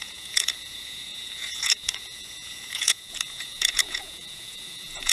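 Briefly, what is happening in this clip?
Irregular sharp clicks and knocks, some in quick clusters, picked up through an underwater camera's waterproof housing as the camera and bucktail rig bounce along the sea bottom. A faint steady high whine runs underneath.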